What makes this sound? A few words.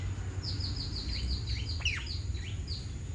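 bird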